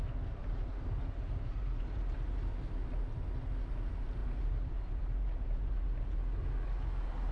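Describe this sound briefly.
Wind rumbling steadily on the microphone of a camera on a moving bicycle, over a wash of city traffic noise.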